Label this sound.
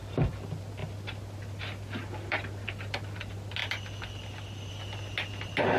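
blowtorch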